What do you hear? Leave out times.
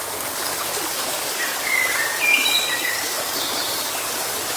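Steady rush of flowing water.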